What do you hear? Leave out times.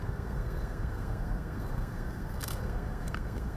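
Camera shutters clicking a handful of times, scattered and irregular, over a steady low rumble of room noise.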